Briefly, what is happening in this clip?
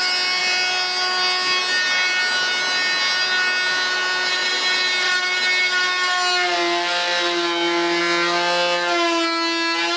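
Handheld high-speed rotary tool running with a steady high whine as it trims the excess fiberglass flange off a fresh layup.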